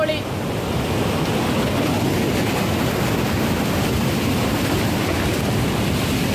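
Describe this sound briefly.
Steady rush of fast water over rocks in a mountain stream and small waterfall.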